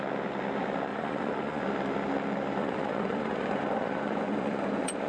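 Helicopter running steadily, a constant rotor and engine drone with no change in pitch. A single sharp click near the end.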